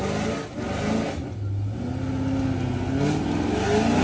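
Pontiac G8 sedan's engine revving hard during a burnout. The pitch swings up and down and climbs to its loudest near the end, over the hiss of spinning tyres.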